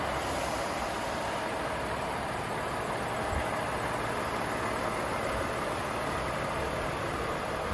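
Volvo FH 540's 13-litre six-cylinder diesel engine idling steadily.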